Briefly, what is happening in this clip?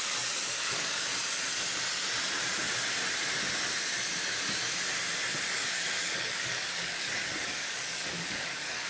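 Train wheels clicking over rail joints as coaches pass.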